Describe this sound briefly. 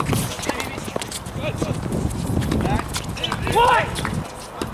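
Tennis on an outdoor hard court.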